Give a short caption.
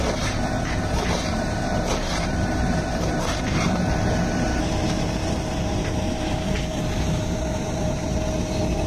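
Knife slicing tomatoes on a wooden cutting board, giving a few sharp taps of the blade against the board, over a steady mechanical hum.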